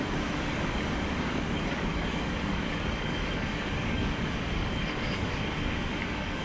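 Steady city noise: a continuous rumble and hiss with no distinct events standing out.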